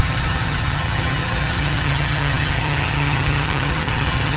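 A 4x4 vehicle's engine running steadily, a low, even drone with no change in pitch.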